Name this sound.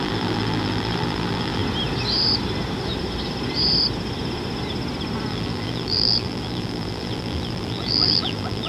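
insects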